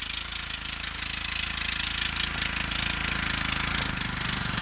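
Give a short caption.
Snowmobile engines approaching, growing steadily louder.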